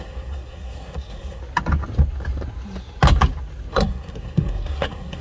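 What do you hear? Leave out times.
Plastic seat-side trim cover being pried and pulled off with a flat pry tool. Scattered clicks, knocks and creaks come as its retaining clips work loose, with a few sharper snaps, over a low steady rumble.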